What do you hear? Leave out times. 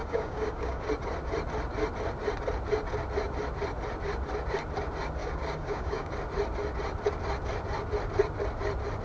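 A home-made bow saw cutting through a log in continuous back-and-forth strokes.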